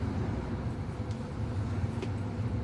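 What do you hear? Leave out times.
Steady low rumble of a car in motion, heard from inside the cabin, with a few faint clicks.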